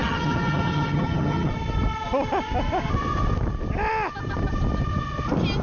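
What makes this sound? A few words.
vehicle horn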